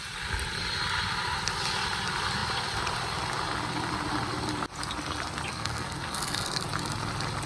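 Chopped garlic, ginger, green chillies and curry leaves sizzling steadily in hot oil in an iron kadai as red chilli sauce and tomato sauce are poured over them, with a brief break about four and a half seconds in.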